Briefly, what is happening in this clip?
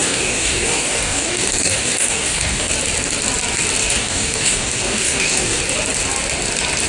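Rainwater leaking through the terminal roof and splattering onto the seats and flooded stone floor: a steady hiss of many small splashes and drips.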